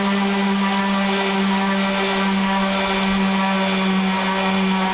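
Ryobi random orbit sander running steadily as it sands a wooden tabletop: a constant motor hum.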